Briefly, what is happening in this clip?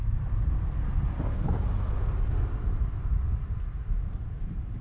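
A small car overtakes.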